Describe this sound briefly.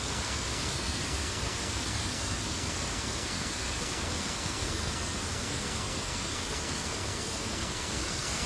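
Sgwd yr Eira waterfall: a steady rush of falling water.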